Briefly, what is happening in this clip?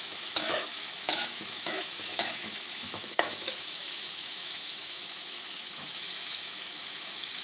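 Chopped onions sizzling in hot ghee in a kadhai.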